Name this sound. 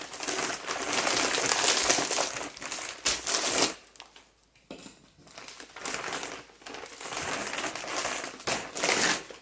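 plastic bag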